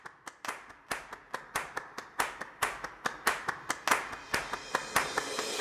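Hand clapping that starts as a few sparse, quiet claps and gets louder and quicker, thickening toward applause near the end.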